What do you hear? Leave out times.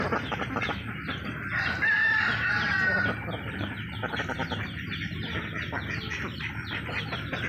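Roosters crowing now and then.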